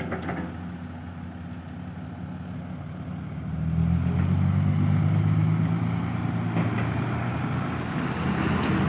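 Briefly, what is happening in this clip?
Diesel engines of a loaded Isuzu six-wheel dump truck and an excavator idling.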